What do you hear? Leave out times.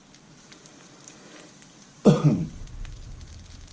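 Rice-paper pizza frying in a pan: a steady quiet sizzle with small crackling pops.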